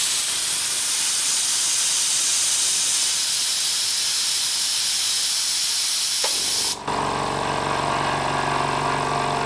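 Steady hiss of compressed air from an air blow gun held open. About seven seconds in the hiss drops and the Hyundai HY27550 oil-free low-noise compressor's electric motors start with a steady hum: tank pressure has fallen below the cut-in level and the pressure switch has restarted the compressor to refill the tank.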